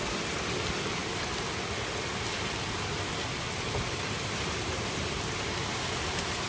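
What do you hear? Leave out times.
Heavy rain mixed with penny-sized hail pelting a wooden deck and yard in a severe thunderstorm. It makes a steady hiss dotted with faint scattered ticks of stones striking.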